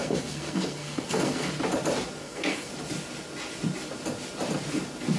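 Irregular light knocks and clicks as the plastic inside of an open fridge is wiped down with a cloth.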